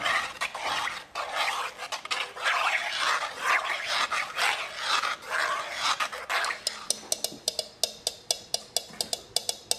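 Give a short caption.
Metal spoon stirring flour into a thick stew in a cast-iron Dutch oven, with wet scraping and sloshing.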